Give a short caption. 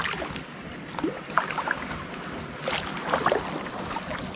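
Plastic sit-on-top kayak, a Barracuda Evolution, being pushed through flooded reeds and grass.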